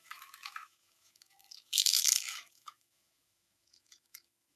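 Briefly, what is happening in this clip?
A crisp paper dosa being torn and crushed by hand, crunching and crackling in several separate bursts.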